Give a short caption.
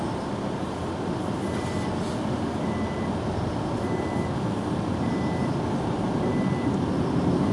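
Steady low mechanical rumble, like an engine running.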